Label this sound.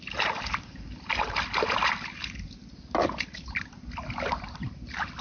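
water splashing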